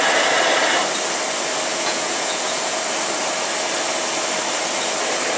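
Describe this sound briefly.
Takisawa TMM-250 twin-spindle CNC lathe running through a function test. A steady machine hiss carries throughout. Two louder stretches of even whirring noise rise over it.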